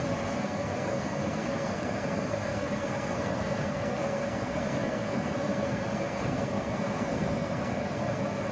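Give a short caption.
Vy Rc-class electric locomotive standing at the platform with its equipment running: a steady hum with one constant mid-pitched tone.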